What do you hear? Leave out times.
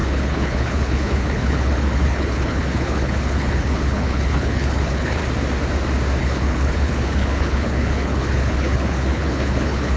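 Steady, unchanging low rumble with an even hiss over it.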